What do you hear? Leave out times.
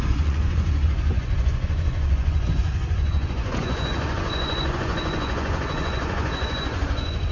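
Diesel engine of a Tata 5530 18-wheel truck running while the truck drives onto the highway, heard from inside the cab: a steady low rumble.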